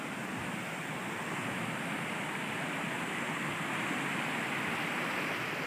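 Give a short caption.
Waterfall water rushing over rock ledges.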